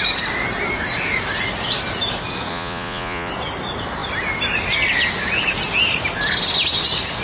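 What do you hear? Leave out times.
Several wild songbirds chirping and warbling over a steady outdoor hiss.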